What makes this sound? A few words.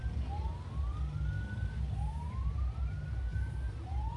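siren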